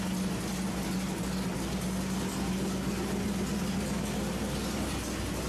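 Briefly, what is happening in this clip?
Small-block Chevy 434 V8 with a hydraulic roller cam and Holley 850 carburettor, running on an engine dyno at a steady idle with no revving.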